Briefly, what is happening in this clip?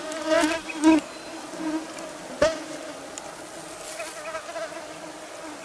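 Mosquitoes buzzing close by: a steady, wavering insect whine.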